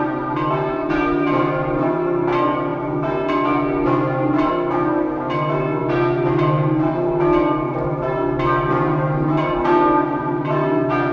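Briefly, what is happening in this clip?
Several church tower bells pealing together, sounding the noon ringing: a continuous run of rapid, overlapping strikes whose tones ring on and blend into one another.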